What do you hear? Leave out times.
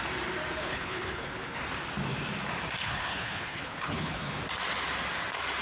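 Ice hockey play.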